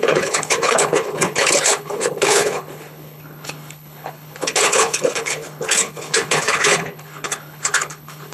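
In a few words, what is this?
metal parts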